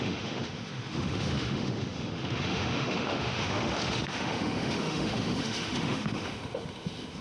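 Scott Genius LT 710 Plus mountain bike riding a dirt trail: tyres rolling over the ground and wind rushing over the microphone, with scattered clicks and rattles from the bike.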